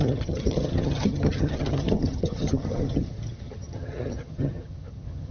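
Chevy Express van running, heard from inside the cab as a steady low rumble with small rattles and clicks over it.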